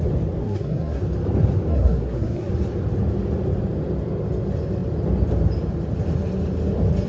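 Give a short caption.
Steady drone of a city transit bus heard from inside the cabin while it cruises: engine and road noise, with a few short sharp rattles from the bus body scattered through.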